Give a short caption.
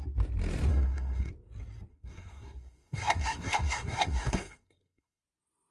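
A hand tool cutting at the metal shaft of a rotary encoder clamped in a vise, in two loud spells of scraping strokes. After a pause, a run of small sharp clicks and scrapes comes from handling the radio and its knob.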